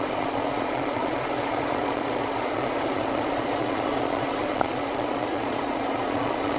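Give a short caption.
Grated-radish balls deep-frying in hot oil in a stainless steel pot: a steady sizzle over a steady low hum.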